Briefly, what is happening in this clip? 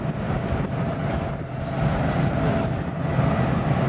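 Several EMD MP15 switcher locomotives passing slowly under load, their two-stroke diesel engines giving a heavy steady drone.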